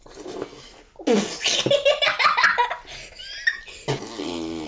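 Loud laughter and vocal noises of disgust in reaction to tasting a Bean Boozled jelly bean, with one long low drawn-out vocal sound about four seconds in.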